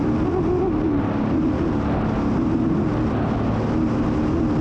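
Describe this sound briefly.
Racing hydroplane's engine running flat out, heard from on board over rushing wind and water.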